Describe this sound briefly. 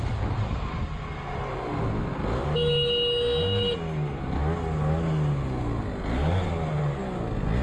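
Motorcycle riding in traffic, recorded on a helmet camera: wind rushes over the microphone and the engine runs underneath.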